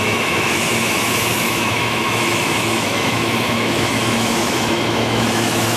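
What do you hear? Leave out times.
Meitetsu 9500 series electric train pulling in and braking, its inverter-driven traction motors whining in several tones that fall steadily in pitch as it slows, over the rumble of wheels on rail.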